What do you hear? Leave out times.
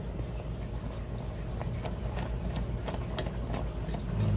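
Sugar syrup boiling hard, close to hard-crack temperature: a steady seething crackle of many small popping bubbles. A flat whisk stirs it through the pan. The sound starts after a brief dropout.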